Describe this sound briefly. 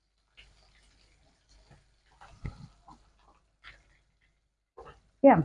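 Stuffed brinjals frying in oil in a non-stick kadai.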